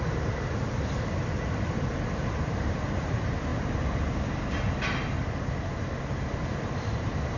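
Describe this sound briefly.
Steady, loud machinery rumble of a ship's engine room, unchanging throughout.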